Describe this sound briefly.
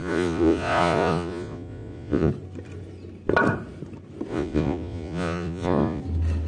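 About five sharp, irregular knocks and clatter as a motorcycle wheel with its tire is handled and shifted on a concrete floor.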